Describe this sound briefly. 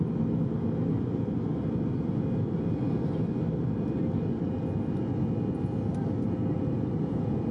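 Steady low drone inside the cabin of an Airbus A319 climbing out after takeoff: engine and airflow noise heard from a seat by the wing.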